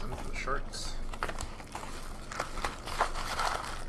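Trading cards being flipped off a hand-held stack one by one, a run of quick, irregular flicks and soft clicks as card slides over card.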